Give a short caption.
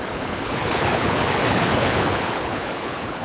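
Ocean surf washing onto a beach.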